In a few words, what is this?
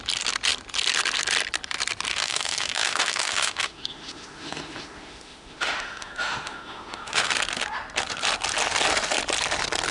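rustling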